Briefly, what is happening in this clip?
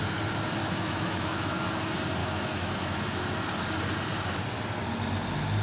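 Heavy mining machinery running: the diesel engines of a large hydraulic excavator and haul dump trucks working coal, a steady machine noise.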